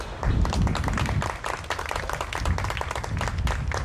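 A small group of people applauding, with dense, irregular hand claps starting about half a second in.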